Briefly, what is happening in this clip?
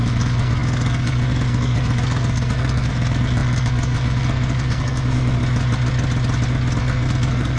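1979 Scorpion Whip TKX 440 snowmobile's two-stroke Cuyuna engine idling steadily at an even pitch.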